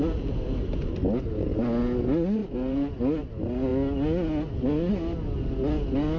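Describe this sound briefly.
Dirt bike engine under hard riding, its pitch rising and falling over and over as the throttle opens and closes.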